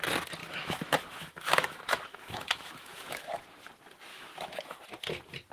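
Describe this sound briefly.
A cardboard shipping box being opened: a utility knife slicing through packing tape, the tape torn off, and the cardboard flaps pulled and folded open, giving irregular scraping, crinkling and tearing.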